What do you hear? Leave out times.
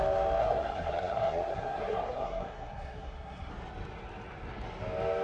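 Steam locomotive whistle sounding a chord of several tones in two long blasts.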